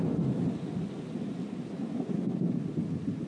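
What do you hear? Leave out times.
Thunderstorm.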